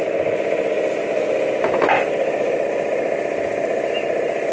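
A steady low machine-like hum with a single sharp knock of kitchenware about two seconds in, as flour is spooned from a small bowl into a steel mixing bowl.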